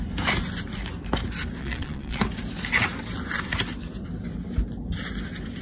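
Stiff brown paper crinkling and crunching in irregular crackles as it is shaken and waved about, with a few sharper crunches.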